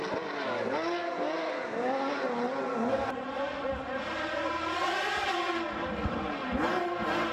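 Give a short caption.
Naturally aspirated Formula Renault 3.5 V6 race engine at high revs, its pitch climbing and dropping with gear changes and braking between corners.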